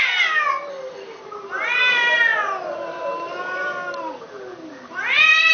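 Two domestic cats meowing at each other in long, drawn-out yowls that rise and fall in pitch. One call fades out about a second in, a second lasts about three seconds in the middle, and a third starts near the end.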